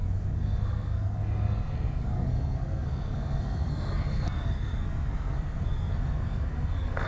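Steady low rumble of wind on the microphone, with the faint whine of a Dynam F6F Hellcat RC plane's electric motor and propeller in flight overhead. A brief scuffing sound comes near the end.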